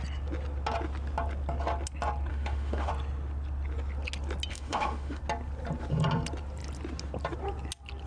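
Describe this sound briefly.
People eating seafood ramen: noodles slurped and chewed.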